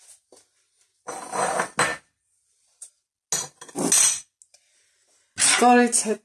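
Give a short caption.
A metal spoon and a spatula clinking and scraping against a stainless-steel mixing bowl.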